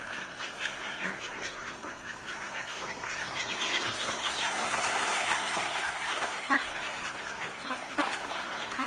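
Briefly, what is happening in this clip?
A flock of ducks quacking and splashing as they crowd and jostle in the shallow water for thrown bread.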